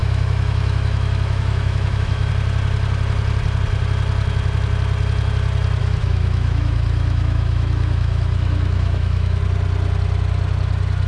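1974 Ford 3550 industrial tractor's engine running steadily at idle.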